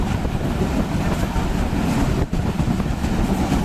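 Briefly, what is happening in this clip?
Passenger coach of an intercity express running at about 80 km/h, heard from an open door: a steady, loud rumble of wheels on the rails with scattered clicks and wind noise.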